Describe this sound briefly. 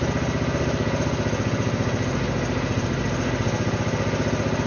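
1969 Honda CT90's small single-cylinder four-stroke engine idling steadily, running cold with the choke off.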